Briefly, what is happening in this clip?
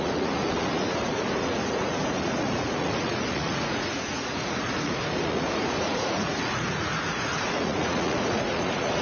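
Strong wind rushing over the microphone: a loud, steady rushing noise that swells a little in places.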